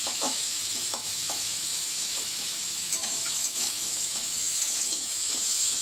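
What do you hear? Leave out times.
Crab pieces with onion, tomato and spices sizzling in oil in a metal kadai, with a steady high hiss. A flat metal spatula scrapes and knocks against the pan in short strokes as the mixture is stirred.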